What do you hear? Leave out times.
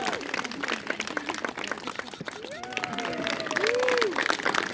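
A small crowd applauding.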